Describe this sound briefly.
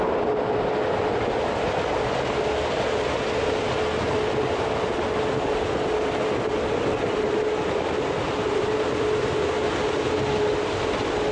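Ride-on miniature train running along its narrow-gauge track with passengers aboard.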